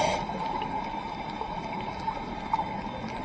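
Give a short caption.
Underwater sound of a scuba diver breathing out.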